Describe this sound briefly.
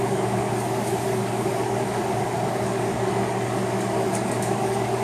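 Steady machine hum with several low tones held at an even level.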